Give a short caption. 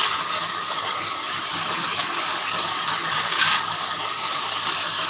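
Potato and spice masala sizzling steadily in a kadai under a heap of freshly added shredded cabbage, with a few light clicks.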